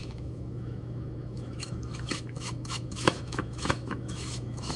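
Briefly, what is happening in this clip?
Hard plastic clicks and knocks from a personal blender's plastic cup being handled and its blade head unscrewed.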